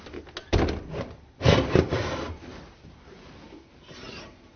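Wire oven rack pulled out along its metal runners: a knock, then a longer metal scrape, with a glass baking dish sliding on the rack in a fainter scrape near the end.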